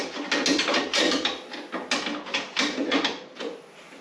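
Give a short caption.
Metal tool scraping and clicking against the preload adjuster ring on a Polaris Ranger 1000's front coil-over shock as the ring is levered round without a hook spanner.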